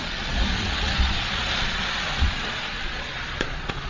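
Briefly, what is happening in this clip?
A taxi driving past close by on a wet road.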